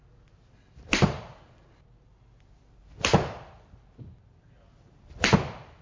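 Mizuno JPX 921 Hot Metal 7-iron striking golf balls in an enclosed simulator hitting bay: three sharp impacts about two seconds apart, each with a short ringing tail.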